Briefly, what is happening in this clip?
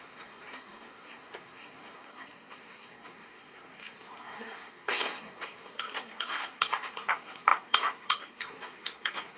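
Eating sounds: chewing mouthfuls of kimchi stew and rice, with chopsticks and a wooden spoon clicking and scraping against a small bowl.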